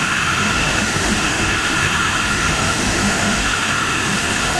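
Tormach PCNC 1100 CNC mill running, with its spindle turning an end mill that feeds into a 4140 steel part while mist-coolant nozzles spray on the cut. It is a steady hiss with a high, even whine beneath it.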